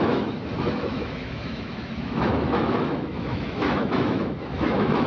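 Trucks driving off a ferry's bow ramp: engine rumble and the clanking and rattling of wheels rolling over the steel ramp plates and grating. It comes in several loud surges.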